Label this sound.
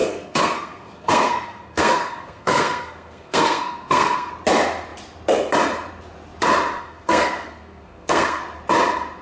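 pickleball paddle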